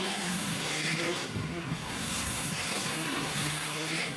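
Honda CB1300P police motorcycles' inline-four engines revving as they ride a tight course, one passing close by; the engine note rises and falls repeatedly with the throttle.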